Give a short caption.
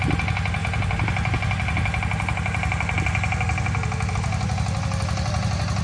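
Tractor engine running steadily as the tractor works the tilled field, with a fast, even thudding beat.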